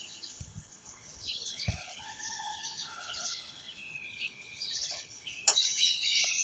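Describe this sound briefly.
Birds calling and chirping throughout.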